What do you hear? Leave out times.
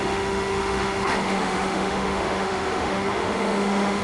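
Ponsse Buffalo Alpine forwarder's diesel engine running steadily as its hydraulic crane loads logs, with scattered wooden knocks and clunks as logs are gripped and dropped onto the load.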